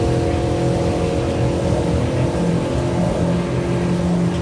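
Mercury 150 Pro XS outboard motor running at a steady pitch.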